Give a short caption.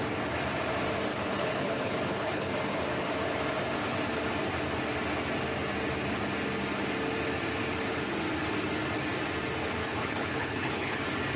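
Steady drone of a running thermic fluid heater plant and its cyclone dust-collection system: fans and motors making a broad rumble with several steady humming tones, unchanging throughout.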